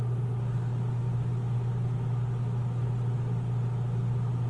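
A steady low hum runs on without change, with one short click just after the start.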